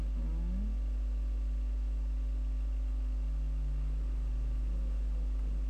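Steady, loud low electrical mains hum, unchanging throughout, with faint wavering sounds underneath.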